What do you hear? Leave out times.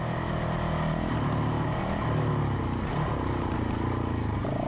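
Dirt bike engine running under load, its pitch rising and falling constantly as the throttle is worked.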